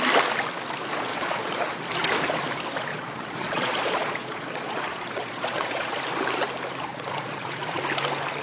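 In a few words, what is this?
lake waves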